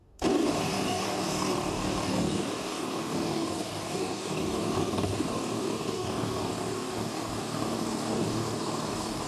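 Cordless jigsaw running steadily as it cuts through the kayak's plastic deck. It starts suddenly about half a second in and does not let up.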